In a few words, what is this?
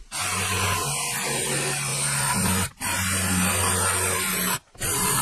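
electric motor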